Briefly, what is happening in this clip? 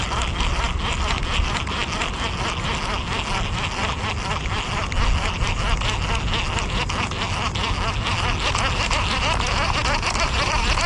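Wind buffeting an outdoor microphone, a steady low rumble, over a dense, fast crackling chatter.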